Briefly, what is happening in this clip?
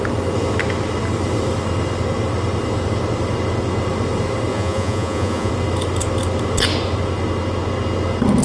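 Brazing torch flame hissing steadily on a window air conditioner's copper pipework.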